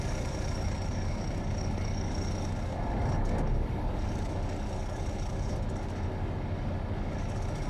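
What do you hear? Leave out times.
Fishing boat's engine running steadily, a low hum.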